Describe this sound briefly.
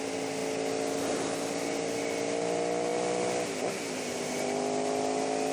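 KTM 990 SMR's V-twin engine, breathing through a Leo Vince exhaust, pulling hard under acceleration with its pitch rising.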